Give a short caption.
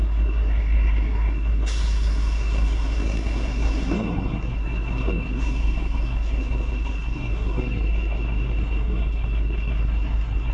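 Randen (Keifuku Electric Railroad) railcar running along the Kitano Line, heard from inside at the front: a steady low rumble with a constant high whine.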